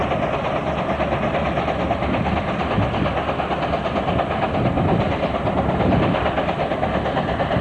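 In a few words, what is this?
steam tractor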